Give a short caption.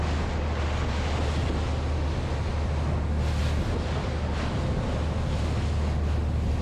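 Fishing boat's engine running at cruising speed, with wake spray and wind buffeting the microphone.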